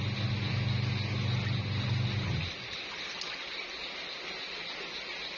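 Top-loading washing machine in its wash cycle: the motor hums low while water and clothes churn in the tub. The motor cuts off a little under two and a half seconds in, leaving only the water sloshing, the pause a washer's agitator makes between strokes.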